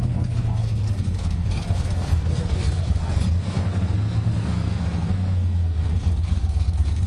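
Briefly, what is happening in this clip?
Chevrolet Chevelle's engine running close by with a deep, steady rumble, its pitch rising and falling slightly now and then as it is revved lightly.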